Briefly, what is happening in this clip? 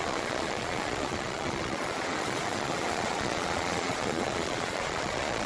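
Mountain stream rushing over rocks in small cascades, a steady even rush of water.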